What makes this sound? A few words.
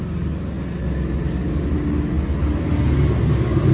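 vehicle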